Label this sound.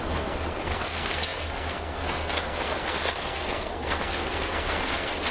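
sleeping bag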